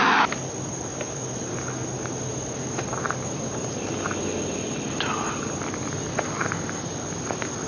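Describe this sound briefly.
A car passes close at speed.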